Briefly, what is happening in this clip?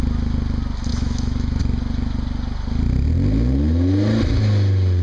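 2010 Hyundai Genesis Coupe engine running through a TurboXS GT Spec 3-inch cat-back exhaust with quad tips and a deep tone: a steady idle.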